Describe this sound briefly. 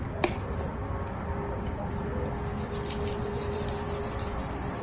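Seeds sprinkled from a shaker jar and by hand onto raw dough logs on a paper-lined baking tray: two soft clicks.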